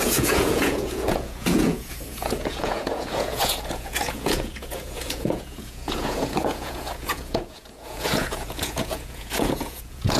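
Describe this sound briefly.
Cardboard shipping case of trading-card boxes being opened by hand: the Panini security tape is torn, and the cardboard is handled and scraped.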